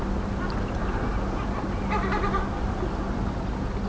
at dawn, nocturnal and day sonic scape merges, celebrating life with full voices ...